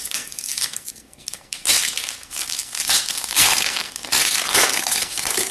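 Foil wrapper of an Upper Deck Series 2 hockey card pack being torn open and crumpled by hand. It crinkles in repeated bursts, louder from about one and a half seconds in.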